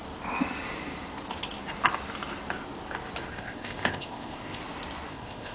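Light clicks and taps of hard plastic parts being handled as the clear bubble dome is lifted off a Masudaya Robot YM-3 model's head. There is a soft scrape early on and two sharper clicks, about one and a half seconds in and about three and a half seconds in.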